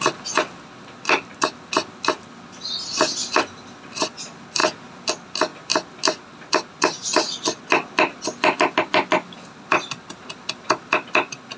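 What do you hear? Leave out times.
Chef's knife mincing garlic on a bamboo cutting board: sharp knocks of the blade on the wood at an uneven pace, with quicker runs of strokes, and a few brief soft scrapes between them.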